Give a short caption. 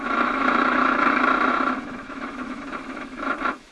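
Honda BF9.9 four-stroke outboard motor running steadily.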